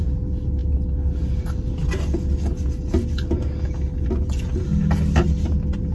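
Steady low rumble inside a car cabin, with scattered small clicks and crinkles of a takeout food container being handled while eating.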